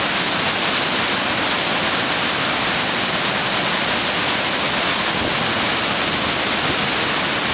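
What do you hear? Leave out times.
Large waterfall pouring into a plunge pool: a loud, steady rush of falling water.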